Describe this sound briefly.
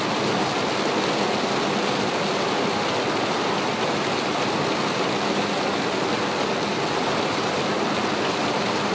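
Heavy rain on a car and tyres hissing on a flooded expressway at speed, heard from inside the cabin as a steady wash of noise.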